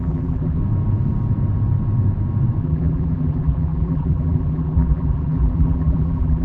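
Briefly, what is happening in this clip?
Steady in-flight cabin noise of an Airbus A350-900 heard at a window seat beside the wing: a low rumble of airflow and its Rolls-Royce Trent XWB turbofans, with a steady mid-pitched hum over it.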